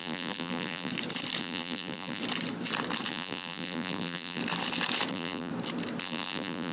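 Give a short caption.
A small clear plastic bag and paper wrapping crinkling and rustling in the fingers while a small round lens part is unwrapped.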